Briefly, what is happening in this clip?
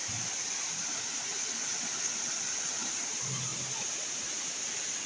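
Waterfall cascading over rock ledges into a pool: a steady rush of falling water.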